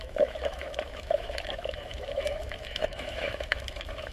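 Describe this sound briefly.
Underwater ambience picked up by a submerged camera: a muffled, steady water hiss with sharp clicks and knocks scattered throughout.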